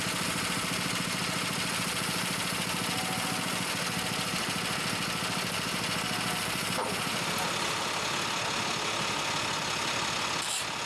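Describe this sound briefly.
Heavy work vehicle's diesel engine idling steadily.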